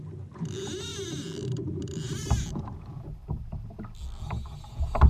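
Water splashing and lapping against a plastic fishing kayak, with irregular knocks and thumps of handling on the hull in the second half.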